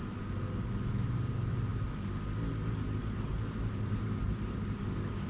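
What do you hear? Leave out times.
Ruby-throated hummingbird hovering at close range, its wingbeats making a steady low hum.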